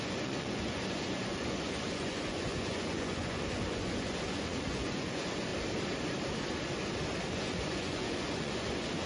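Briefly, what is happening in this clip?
River water rushing over boulders through shallow rapids: a steady, even sound of white water.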